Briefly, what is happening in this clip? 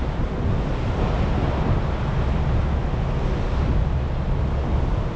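Steady rush of water along the hull of the Pershing GTX 116 under way, with wind buffeting the microphone.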